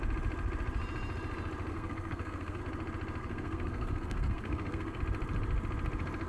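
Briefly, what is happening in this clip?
A small vehicle engine idling steadily, with a few low thumps scattered through.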